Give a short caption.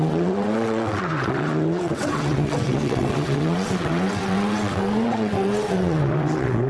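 Car engine revving up and down as it is driven hard around a track.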